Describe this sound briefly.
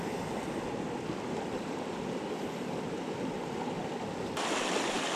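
Fast, shallow rocky river rushing and splashing over stones in a steady, unbroken flow.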